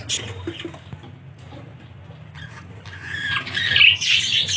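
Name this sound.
budgerigar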